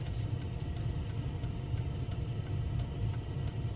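A car running, heard from inside the cabin as a steady low rumble.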